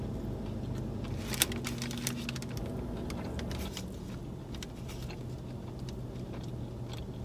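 Small clicks and crinkles of eating: chewing a sub sandwich and picking Sunchips off a paper wrapper. The clicks bunch up about one and a half seconds in, with one sharp click, over a steady low hum.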